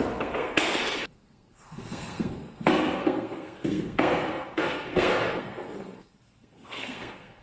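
Thuds and scuffs of two people grappling on a wooden floor, with a long wooden staff knocking and sliding against it. The sound comes as a string of sharp bursts, with two short pauses.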